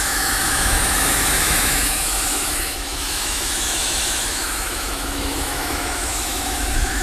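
AnkerMake M5 3D printer's cooling fans running loud and steady during a high-speed print, heard close up at the print head. A fainter stepper-motor whine rises and falls underneath as the head moves.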